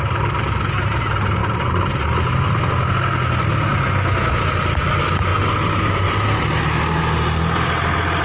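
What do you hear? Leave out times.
Diesel engines of a JCB 3DX backhoe loader and a combine harvester running steadily. The engine note rises and falls a few times as the machines work the harvester out of the mud.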